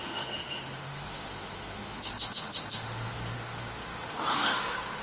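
Grey-headed canary-flycatcher calling: a quick series of sharp, high, downward-swept notes about two seconds in, thinner high notes before and after, and another fast run of the sharp notes near the end.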